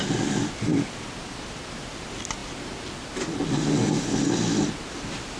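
Two slow, rough snore-like breaths: one at the start, ending in a short louder puff about half a second in, and a longer one about three seconds in.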